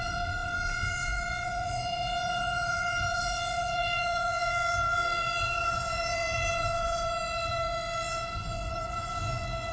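Outdoor tornado warning siren sounding one long steady tone that sags slightly in pitch, over a constant low rumble.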